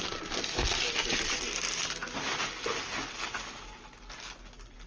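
Trading-card pack wrapper crinkling and tearing as a hobby pack is ripped open, a dense crackle that thins out and dies away over the last couple of seconds.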